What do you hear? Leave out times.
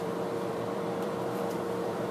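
Steady machine hum with a constant mid-pitched tone, unchanging throughout.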